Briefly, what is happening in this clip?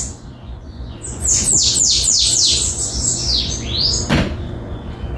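Caged bananaquits (sibite) singing.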